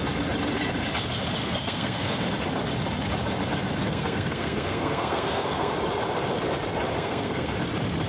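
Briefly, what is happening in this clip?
Pakistan Railways Rail Car train running at speed: a loud, steady rumble and rattle of the wheels on the track with a rush of air along the carriage side.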